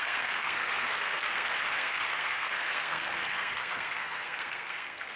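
Audience applauding, steady and then slowly dying down near the end.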